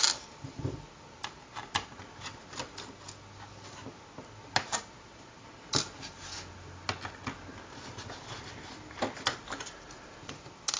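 Scattered small clicks and taps of a precision screwdriver working the pentalobe screws out of a MacBook Air's aluminium bottom case, with the tiny screws handled and set down. A rubbing noise starts just before the end.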